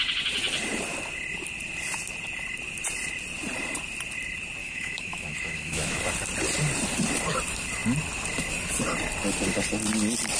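Night insects keep up a steady high drone, with a second pulsing trill about twice a second. Right at the start a rapid burst of about a dozen chirping clicks comes from a small animal, and about two and a half seconds in there is one sharp click. Quiet voices murmur in the second half.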